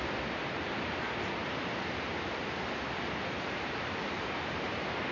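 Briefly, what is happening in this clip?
Niagara Falls: a huge waterfall's water pouring down in a steady, unbroken rush that holds an even level throughout.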